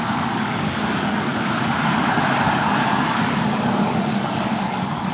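Steady engine hum of a motor vehicle, growing a little louder in the middle and easing toward the end.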